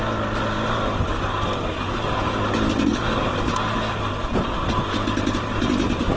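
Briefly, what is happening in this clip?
2021 Husqvarna TE250i dirt bike's fuel-injected two-stroke single-cylinder engine running while being ridden, its pitch shifting up and down with the throttle. Frequent short knocks and clatter are heard over it.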